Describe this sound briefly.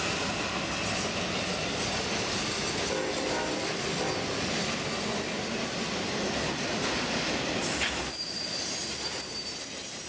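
Intermodal freight train rolling past at steady speed.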